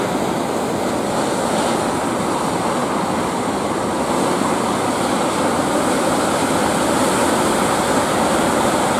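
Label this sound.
surf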